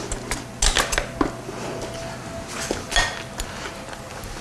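A few separate clinks and knocks of kitchenware, the loudest about three seconds in: a stainless kettle being put back and a metal spoon knocking against a glass bowl of noodles.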